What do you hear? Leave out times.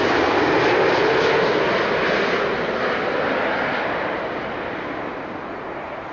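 Airbus A380's four jet engines at approach power as the airliner passes low overhead on final approach.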